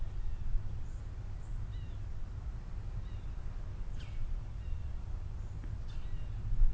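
Outdoor ambience: a low, uneven rumble with a few faint bird chirps scattered through it, two of them quick sweeping calls.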